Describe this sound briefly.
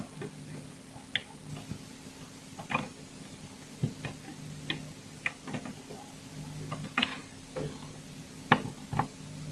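Irregular light clicks and snaps from a metal hook knocking against the pegs of a plastic rubber-band loom as bands are caught and looped onto the next peg, over a faint steady hum.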